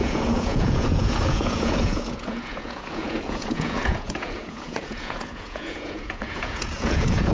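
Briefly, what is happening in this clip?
Mountain bike ridden over a rooty dirt singletrack: tyre noise with irregular knocks and rattles as it hits roots and bumps, and wind buffeting the microphone.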